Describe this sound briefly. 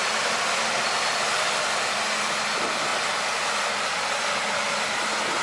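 Heavy diesel engines of a wheel loader and a semi-truck running steadily with a constant low hum as the loader tows the truck out of snow on a strap. The sound eases slightly over the last part.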